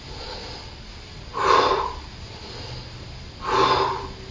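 A man breathing out forcefully on the effort of each crunch, twice, about two seconds apart.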